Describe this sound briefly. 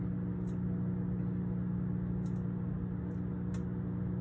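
Microwave oven running: a steady low electrical hum with a few faint ticks.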